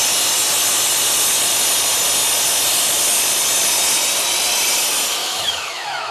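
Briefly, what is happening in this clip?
Sliding compound miter saw cutting angled red oak leg pieces. A few knocks come first as the saw is set.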